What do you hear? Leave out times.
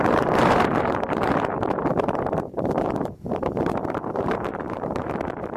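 Gusty wind buffeting the microphone.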